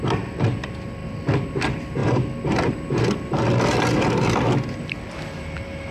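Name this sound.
fence machine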